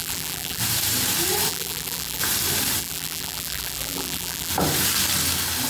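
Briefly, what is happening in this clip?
Eggplant and herbs sizzling steadily in oil in a frying pan while a silicone spatula stirs them, with two sharp knocks against the pan.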